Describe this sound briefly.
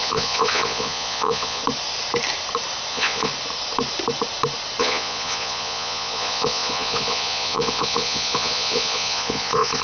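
Radio static hissing from a spirit box scanning through radio frequencies, broken by many short, irregular clicks and crackles.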